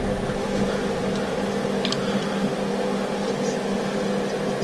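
Steady background hum from a running appliance such as a fan, with one or two faint metallic ticks as a wrench is worked on a rocker-arm adjusting nut of a Ford 289 V8 cylinder head.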